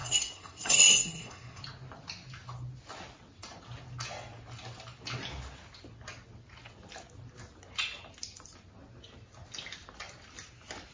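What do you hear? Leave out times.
Light clinks and scrapes of tableware: a metal spoon against a mug and a small stainless steel bowl. They come in scattered clusters.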